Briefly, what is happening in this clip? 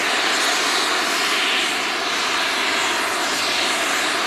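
Steady hissing roar from a line of standing steam and diesel locomotives: steam escaping from the leading steam engine, with diesel engines running underneath.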